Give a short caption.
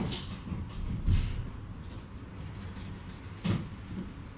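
Bucur V2A-T tram's running rumble dying away as it draws to a stop.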